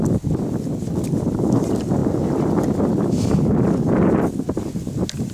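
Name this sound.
wind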